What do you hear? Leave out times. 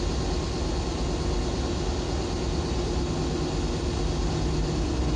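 A Kotoden 1200 series electric train standing at a platform, its on-board equipment giving a steady low hum with a faint held tone, over a constant background rush.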